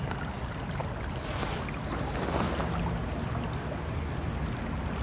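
Steady faint wash of running or lapping water, a continuous watery hiss with no distinct events.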